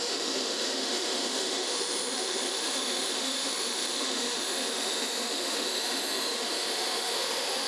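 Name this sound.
jet turbine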